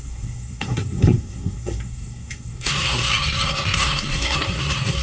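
Cordless drill motor running steadily for about three seconds as it drives a screw into a plywood (OSB) floor, starting suddenly about two and a half seconds in. Before it, a couple of faint knocks.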